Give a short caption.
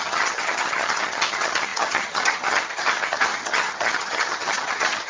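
Sustained applause from a large audience, many people clapping steadily without a break.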